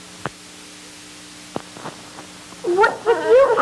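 A baby fussing and crying, a wavering cry that rises and falls, starting about three seconds in. Before it there is only a steady low tape hum with a couple of sharp clicks.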